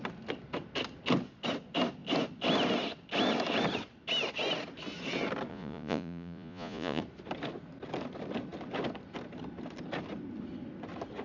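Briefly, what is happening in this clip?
Drill spinning a hole saw through vinyl siding in stop-start bursts.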